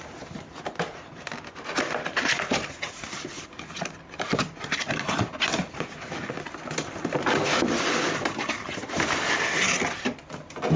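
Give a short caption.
Unboxing a plastic toy sushi-roll maker: cardboard box and paper packaging handled and opened.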